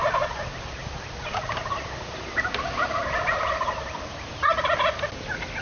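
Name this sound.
turkey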